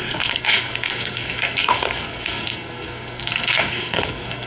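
Hockey trading cards being handled and flipped through by hand, with irregular light clicks and rustles as the cards slide and snap against each other. A faint steady hum runs underneath.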